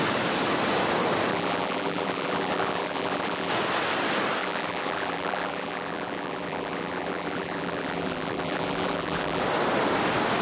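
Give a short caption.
Powerful ocean surf.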